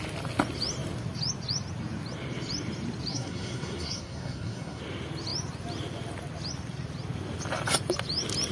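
A small bird chirping over and over, short rising chirps about once or twice a second, over a low steady background rumble. Near the end come two brief sharp noises.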